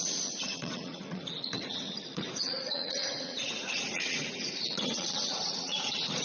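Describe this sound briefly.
Basketball game sounds in a gym: sneakers squeaking in short high chirps on the court floor, with scattered sharp knocks of the ball bouncing and players' voices underneath.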